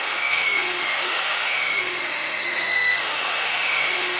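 Cordless drill running steadily, spinning a sandpaper-wrapped split iron rod against the inside of a revolver barrel's rear end to polish the forcing cone. A continuous whir of motor and abrasive with a faint whine that wavers slightly in pitch.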